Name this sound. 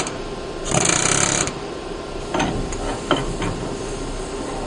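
air hammer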